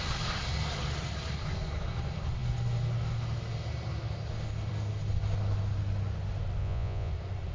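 Jet airliner's engines running as it moves along the runway: a steady low drone under a hiss that is strongest at the start and then fades.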